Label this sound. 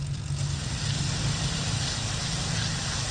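aircraft engine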